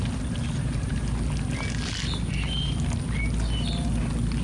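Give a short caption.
A crowd of cats chewing and smacking as they eat cooked rice off a wooden board, a steady patter of small wet clicks over a low rumble.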